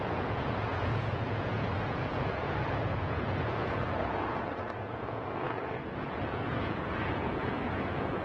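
Twin jet engines of an F-15E Strike Eagle on the runway: a loud, steady jet roar that eases slightly for a moment about halfway through.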